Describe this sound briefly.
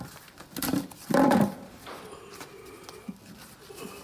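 An angle grinder with a cutting disc cuts through the cured fibreglass flange of the mould.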